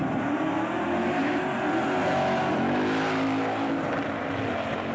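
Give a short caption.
Two drag-race engines, a twin-turbo LSX V8 Cutlass and a nitrous El Camino, rumbling low at the starting line.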